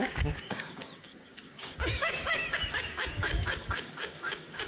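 High-pitched giggling: a short run of quick snickers at the start, then after a brief pause a longer run of rapid giggles, about four or five a second.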